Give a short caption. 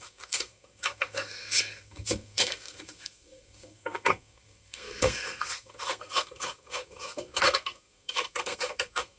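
Irregular small clicks, taps and scrapes from working the handle screws out from inside an old radio cabinet.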